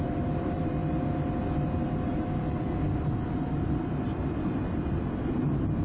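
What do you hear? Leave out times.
Car driving at road speed, heard from inside the cabin: a steady low rumble of engine and tyres on the road.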